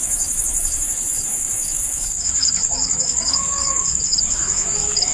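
Insects chirring steadily at a high pitch, with a pulsing chirp about three times a second beneath it; from about three seconds in, bird calls join.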